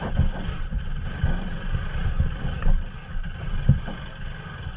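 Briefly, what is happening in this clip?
Bajaj Pulsar NS200 motorcycle's single-cylinder engine running at low revs while the bike rolls slowly over a rough, rocky dirt track. Uneven rumble with scattered knocks and thumps from the suspension and stones.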